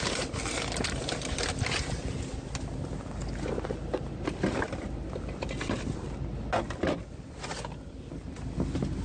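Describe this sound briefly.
Paper fast-food bag and sandwich wrapper rustling and crinkling as they are handled.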